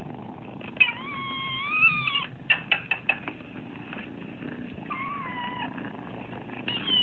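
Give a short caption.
Young kittens meowing in repeated high calls, some bending up and down in pitch, over a steady low purring.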